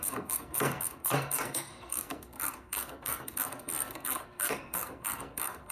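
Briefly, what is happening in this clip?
A 13 mm ratchet wrench clicking as short bolts are run down and tightened into a steel mounting plate.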